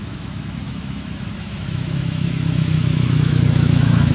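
A motor engine running out of sight, growing louder about one and a half seconds in.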